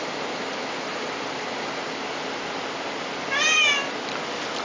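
A domestic cat gives one short meow about three and a half seconds in, rising then falling in pitch.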